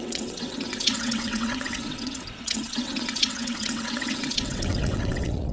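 Water running from a tap into a bathroom sink, with splashing and dripping as water is splashed on the face. A low hum comes in near the end.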